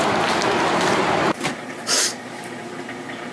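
Steady outdoor background hiss that cuts off abruptly about a second in, giving way to a quiet room with a faint steady hum and one short breath close to the microphone.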